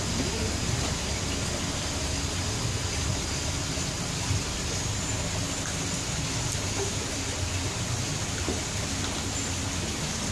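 A steady rushing noise, even and unchanging, with a few faint ticks.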